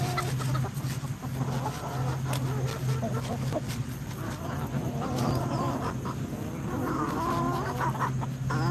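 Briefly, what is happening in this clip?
A flock of hens clucking softly as they forage.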